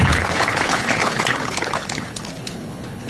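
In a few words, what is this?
applause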